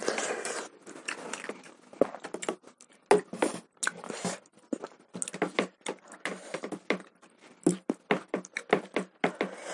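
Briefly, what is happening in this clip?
Close-miked eating sounds: chewing and lip-smacking on chicken curry and rice eaten by hand, made up of many short, irregular wet clicks, with the odd scrape of a metal spoon in the curry pot.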